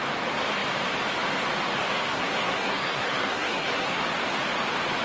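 Steady rushing air noise on an Airbus A321neo flight deck at cruise, an even hiss with no changes.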